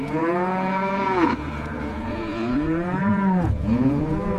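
Cattle mooing: three long, drawn-out moos one after another.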